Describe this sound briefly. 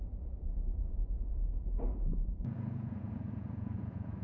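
Honda CB500X parallel-twin engine running with wind and road noise while riding.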